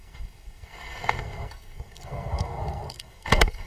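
Clicks and scrapes of fishing rods and reels being handled in a small jon boat, with one sharp, loud knock about three and a half seconds in.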